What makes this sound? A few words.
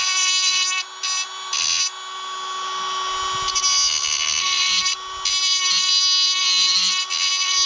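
power tool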